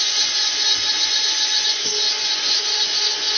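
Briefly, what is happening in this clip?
Foredom flex-shaft rotary tool running with a Saburrtooth carbide burr sanding a catalpa wood carving: a steady motor whine over the hiss of the burr on the wood.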